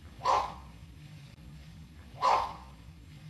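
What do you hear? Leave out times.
Iaito (practice katana) blade swishing through the air with each cut.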